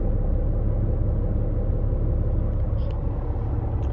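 Steady low rumble of a semi-truck's diesel engine running, heard from inside the cab.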